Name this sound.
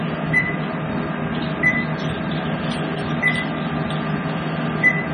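oven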